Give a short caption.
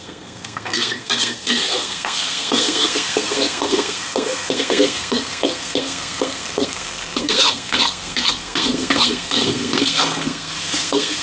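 Eggs sizzling in a wok over a high flame, while a metal spatula scrapes and knocks against the wok with many quick clicks as they are stirred.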